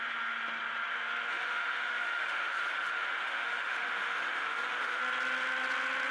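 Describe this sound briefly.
Racing motorcycle engine heard through a camera mounted on the bike, running at steady high revs through a long leaned corner.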